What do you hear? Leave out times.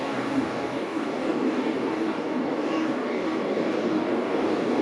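Electric train accelerating.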